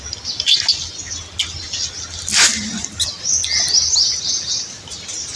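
A small bird chirping a quick run of short high notes about three and a half seconds in. Earlier come a few sharp smacking clicks as a boy sucks milk straight from a goat's teat.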